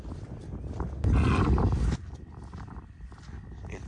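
Wind rumbling on the microphone throughout, with a louder gust a little over a second in that lasts under a second.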